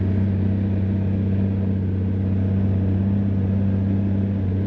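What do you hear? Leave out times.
Big New Holland farm tractor diesel engines running steadily, one towing a slurry tanker.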